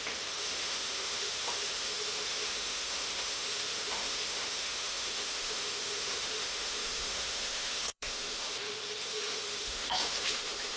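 Potato rounds frying in olive oil in a pan, a steady sizzle as their second side browns. The sound drops out for a moment about seven and a half seconds in, and a few metal clinks come near the end as a fork and spoon go into the pan.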